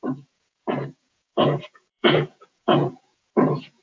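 An animal calling in an even series of short calls, about six over four seconds.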